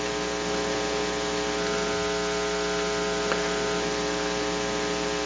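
Steady electrical mains hum with a buzzy stack of even overtones over faint hiss, with one faint click about three and a half seconds in.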